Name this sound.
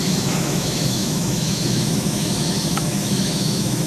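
insect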